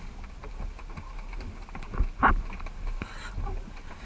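Scattered light clicks and knocks over a low rumble, with one louder, sharp knock about two and a half seconds in.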